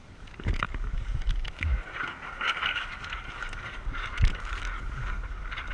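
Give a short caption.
Wind buffeting the microphone and water rushing and splashing along the hull of a Hobie Tandem Island sailing kayak under way.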